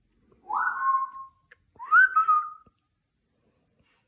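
African grey parrot whistling two short notes about a second apart, each sliding up and then holding steady, the second a little louder.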